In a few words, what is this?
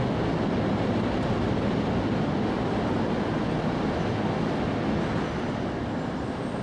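ambient noise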